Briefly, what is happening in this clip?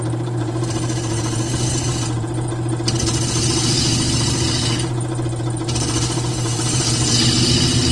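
Wood lathe motor running with a steady hum while a gouge cuts the spinning face of a cherry-burl plate blank.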